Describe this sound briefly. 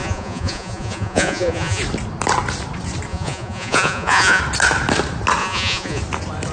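Pickleball rally: repeated sharp pops of paddles striking the plastic ball, at an uneven pace, with shoes scuffing on the hard court. A few short shouts and calls from the players come in between.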